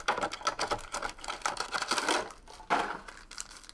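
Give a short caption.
Trading card pack wrappers being torn open and crinkled by hand, with cards handled and shuffled. The crackling comes in clusters.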